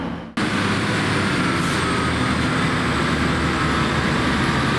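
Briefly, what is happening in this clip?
Northern class 156 diesel multiple unit pulling away: its Cummins diesel engines running under power.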